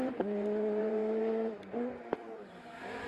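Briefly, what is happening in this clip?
Rally car engine at high revs, pitch climbing and falling with gear changes and lifts off the throttle.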